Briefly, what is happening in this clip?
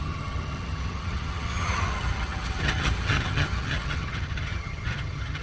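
Touring motorcycle cruising on the road, its engine drone mixed with wind and road noise picked up by the bike-mounted cameras.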